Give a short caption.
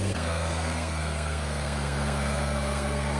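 Ag-Truck tractor's diesel engine running steadily under load as it pulls a stomper trailer through a flooded rice field.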